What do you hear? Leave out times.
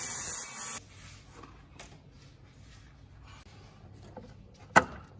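Scattered knocks and clatter of rusty car-body parts being pulled and handled.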